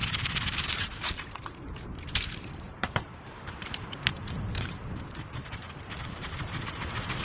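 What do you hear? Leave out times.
Dry dead wood being gathered on the forest floor: sharp cracks of twigs and branches snapping, with spells of rustling and scraping as a long dead pole is dragged through dry debris.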